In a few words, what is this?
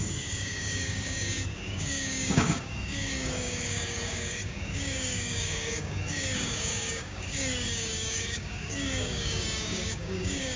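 grinding pen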